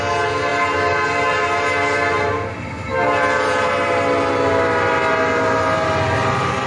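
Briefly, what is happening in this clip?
Norfolk Southern freight locomotive's multi-chime air horn blowing as the train approaches and passes.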